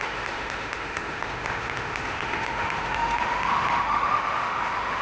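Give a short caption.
Audience applauding, with many sharp individual claps standing out.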